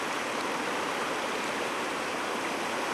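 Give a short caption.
Shallow creek water running steadily over a gravel and cobble bed: a constant, even rush of flowing water.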